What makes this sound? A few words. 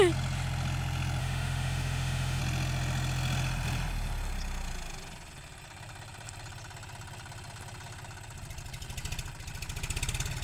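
tractor engine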